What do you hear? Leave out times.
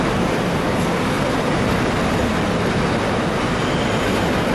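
Steady rumble of a hard-shell suitcase's wheels rolling over pavement, mixed with traffic noise.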